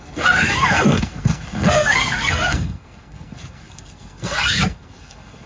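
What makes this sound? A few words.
zipper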